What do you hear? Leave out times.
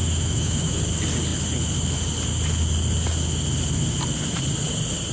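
Steady, unbroken drone of forest insects.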